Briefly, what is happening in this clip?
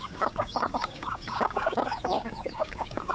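Muscovy ducks and chickens feeding on grass.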